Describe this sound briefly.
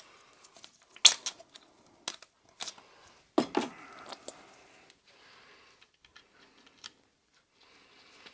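Small metal clicks, scrapes and knocks from hand work on a small steam engine's crankcase and oil pump. A rapid rattling comes first.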